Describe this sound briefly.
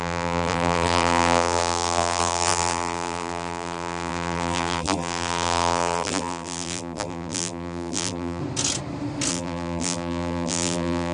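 Road traffic passing: three vehicles swell up and fade away one after another.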